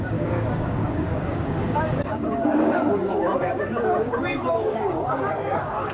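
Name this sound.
traffic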